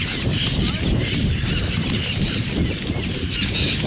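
Many terns calling overhead in short, harsh, repeated cries over a steady low rumble of wind noise.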